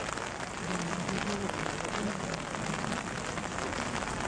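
Steady rain falling: a dense hiss made of many fine drop ticks, even throughout. Faint voices can be heard low underneath.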